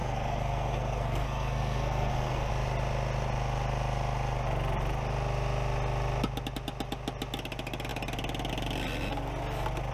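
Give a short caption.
Small gas engine of a Craftsman 27-ton log splitter running steadily while firewood rounds are split.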